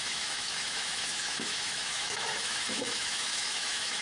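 Razor clam meat, garlic and herbs frying in butter over a low heat in a frying pan: a faint, steady sizzle, with a few soft knocks around the middle.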